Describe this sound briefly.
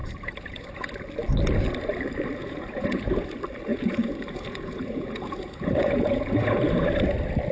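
Sea water gurgling and sloshing around a camera held just under the surface, heard muffled. Scattered clicks and a few heavy thumps come through.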